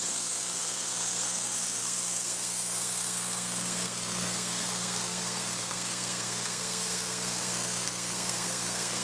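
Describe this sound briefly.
Vincent VS8 8-inch shredder running steadily, shredding dry raw pistachios. Its motor hums under a dense, even rush of cutting and grinding.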